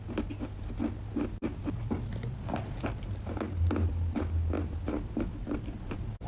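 Close-miked chewing of a crunchy chocolate-glazed bar, a steady run of short, crackly crunches about three a second, with the sound dropping out for an instant twice.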